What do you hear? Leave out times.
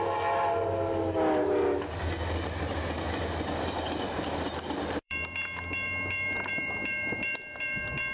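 Amtrak diesel locomotive's multi-note horn sounding.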